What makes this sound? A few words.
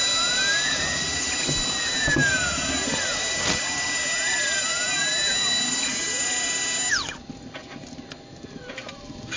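CNC router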